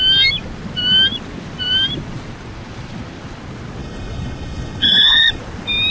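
Bald eagle calling: three short, high, whistled notes about a second apart, then after a pause of about three seconds two louder notes near the end.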